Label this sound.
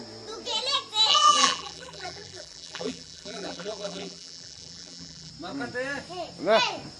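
children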